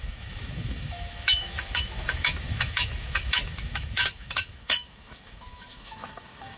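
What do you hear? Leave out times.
A machete knocking on bamboo stakes to set them into the soil of a garden-bed edging.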